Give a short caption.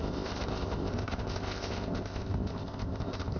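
Steady rush of wind over the microphone and rolling noise from a moving ride, with a few short sharp clicks.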